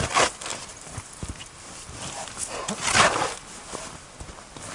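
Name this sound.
shovel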